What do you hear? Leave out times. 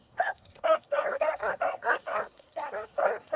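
Beagle giving tongue while working a scent line through the grass.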